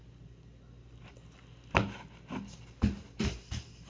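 Room tone, then about five sharp knocks and slaps from hands handling things at close range, starting about halfway through; the first is the loudest.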